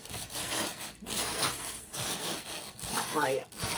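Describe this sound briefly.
Tissue paper rustling and crinkling as it is spread and pressed down into a cardboard box.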